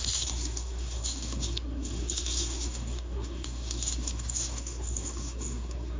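Crispy deep-fried onion slices (birista) crackling and crunching as a hand squeezes and crumbles them over a bowl, in repeated bursts; the dry crunch shows the onions are fried fully crisp.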